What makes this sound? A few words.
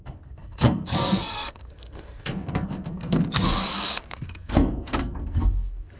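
cordless drill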